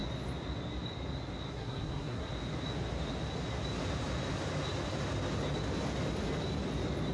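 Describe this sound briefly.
Tropical night ambience: a steady, high, gently pulsing chorus of insects over a low, steady rumble.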